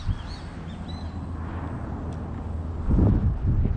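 A few short, high bird chirps in the first second or so over a steady low rumble, which grows louder about three seconds in.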